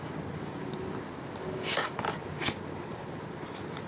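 Tarot cards being drawn from a hand-held deck: three short papery card rustles about two seconds in, as a card is slid off and laid on the table.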